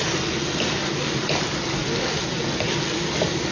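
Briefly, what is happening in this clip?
Vegetables and pork sizzling in a nonstick wok as they are stir-fried with a wooden spatula, with scattered light knocks of the spatula against the pan.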